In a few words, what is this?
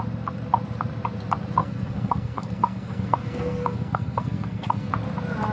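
horse hooves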